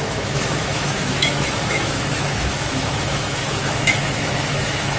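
Melted ghee poured into grated bottle gourd cooking in a hot pan, with a steady sizzle, and two sharp clicks about a second and a half and about four seconds in.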